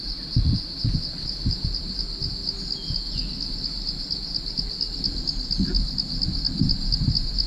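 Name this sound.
insects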